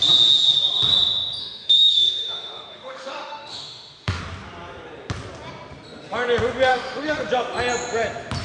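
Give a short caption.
Indoor basketball game in a large echoing gym.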